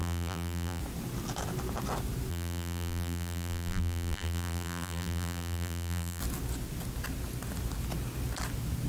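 Scattered small clicks and crackles of fingers handling a chocolate-glazed donut topped with an Oreo cookie and cream, a few sharper ones standing out, over a steady low hum.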